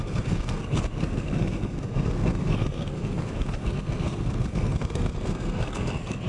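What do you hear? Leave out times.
Box truck on the move: a steady low rumble of engine and road noise.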